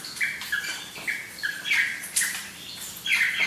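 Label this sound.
parrot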